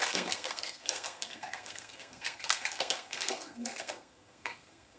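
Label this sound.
candy wrapper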